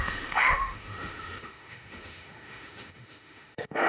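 Dog barking twice in short barks, then a sudden loud, steady rushing noise starts near the end.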